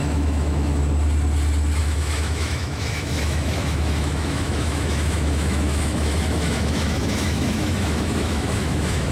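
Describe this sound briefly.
Freight train passing close: two diesel locomotives go by with a loud, deep, steady engine rumble.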